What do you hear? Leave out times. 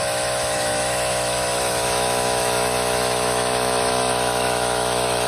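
Small Honda four-stroke engine of a portable water pump running steadily under load as it pumps water.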